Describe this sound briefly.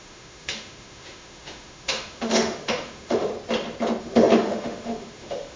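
Clicks and scraping from the reverse-light bulb socket of a car's tail light being handled and twisted into the housing.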